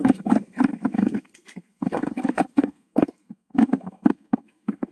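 Mountain bike clattering and knocking as it rides fast over a bumpy dirt trail, in irregular bursts with brief quiet gaps.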